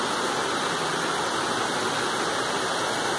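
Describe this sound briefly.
Heavy rain falling steadily, an even, unbroken hiss of the downpour.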